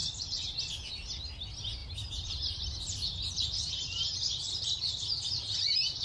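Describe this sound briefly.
Many small birds chirping and twittering together in a dense, steady chorus, with a faint low rumble beneath.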